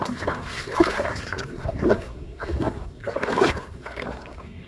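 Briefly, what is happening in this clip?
Shallow muddy water splashing and sloshing as someone wades and grabs at fish by hand, in irregular bursts.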